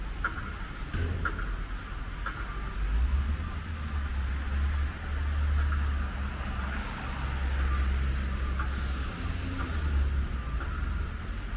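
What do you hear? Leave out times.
City road traffic on a wet street.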